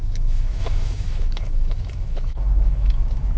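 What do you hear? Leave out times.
Close-miked chewing of a mouthful of fried rice: many small wet mouth clicks and smacks, over a steady low rumble.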